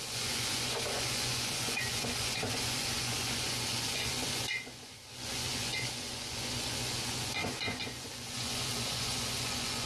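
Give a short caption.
Diced tomatoes frying with browned onions in hot oil in a large metal pot, sizzling steadily while a spatula stirs.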